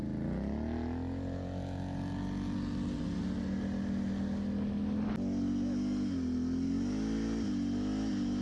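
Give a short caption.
ATV engine running under throttle.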